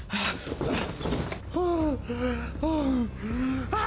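Wordless vocal sounds from a person: hard breathy gasps for the first second and a half, then four short cries in quick succession, each rising and falling in pitch, like pained groans.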